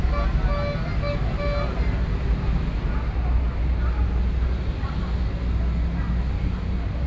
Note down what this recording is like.
Selling ice cream, Sony PCM D50 + Soundman OKM II